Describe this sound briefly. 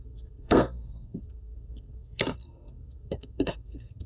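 Sharp clicks as a metal pry tool levers the thin metal motherboard cover off a Google Pixel 5a's frame, its clips snapping loose.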